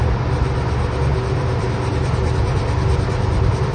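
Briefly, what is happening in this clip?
Deli watercolour pencil scratching back and forth on paper as a colour swatch is shaded in, over a steady low hum.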